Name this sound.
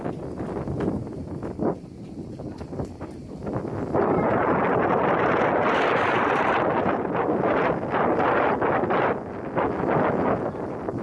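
wind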